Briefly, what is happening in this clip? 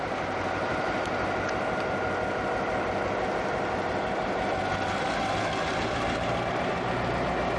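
Diesel road-switcher locomotive's engine running as it moves slowly through a rail yard.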